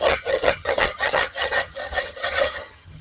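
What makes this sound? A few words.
scraping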